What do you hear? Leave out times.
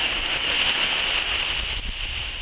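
Small waves breaking and washing up a sandy beach, with wind buffeting the microphone as a low rumble.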